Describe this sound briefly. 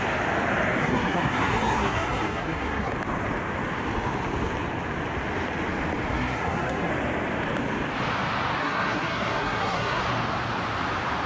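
Jet airliner engines on approach, a steady rushing noise, with strong wind buffeting the microphone.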